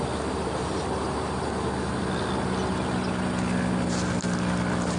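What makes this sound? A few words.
engine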